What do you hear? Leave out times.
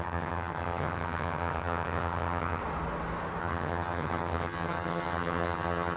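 City street traffic.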